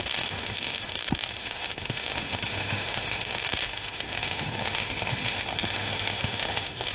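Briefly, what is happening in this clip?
Stick-welding arc from an inverter welding machine, its electrode burning through steel rebar.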